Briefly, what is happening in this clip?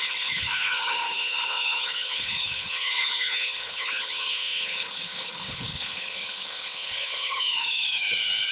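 Compact trim router running while its bit cuts into a wooden slab, a steady high whine whose pitch wavers as the bit bites.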